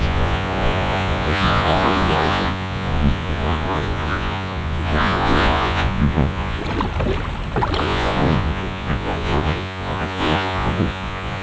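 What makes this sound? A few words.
kayak paddle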